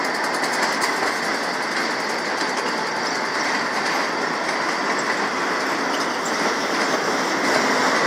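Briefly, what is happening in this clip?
Freight train's boxcars rolling past at close range.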